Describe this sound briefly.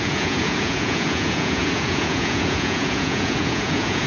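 Waterfall pouring over rock ledges into a pool: a steady, loud rush of falling water.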